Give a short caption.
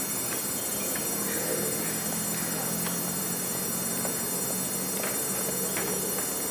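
Steady hiss with faint low humming, and a few light clicks scattered through.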